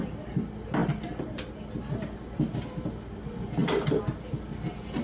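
A few light knocks and clicks, with a small cluster about four seconds in, from handling an over-the-range microwave held against the cabinet while its power cord is fed up through the hole.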